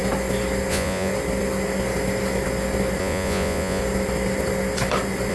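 A faint, steady mechanical hum, with a couple of short clicks from a ladle against the pot or a plastic container as thick broth is ladled out.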